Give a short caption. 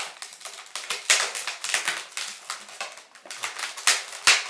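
Latex modelling balloons rubbing and squeaking against each other as balloon wheels are twisted onto a balloon car, a fast, irregular run of sharp squeaks and rubs.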